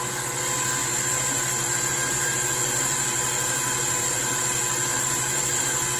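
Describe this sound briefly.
Princess House stand mixer motor running, its flat beater kneading tamale masa in the steel bowl.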